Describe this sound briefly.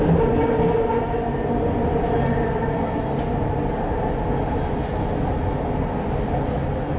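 rapidKL ART Mark III metro train running, heard inside the carriage.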